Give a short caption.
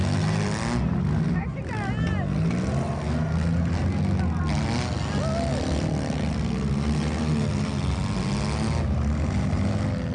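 Several gutted compact demolition-derby cars running at once, their engines revving up and down over and over, with occasional crashes as the cars ram each other.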